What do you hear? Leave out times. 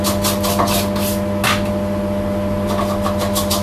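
Steady machine hum with scattered light clicks, taps and scrapes as a metal palette knife and hands work glaze over a cake on a turntable.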